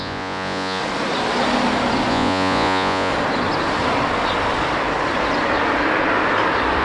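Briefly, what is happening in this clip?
A vehicle passing along the street.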